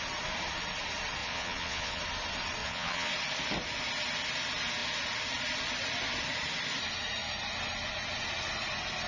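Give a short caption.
Sawmill band saw running and its blade sawing lengthwise through a squared keruing log, over a steady engine hum.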